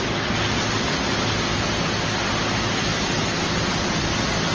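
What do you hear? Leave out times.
Automatic car wash tunnel running.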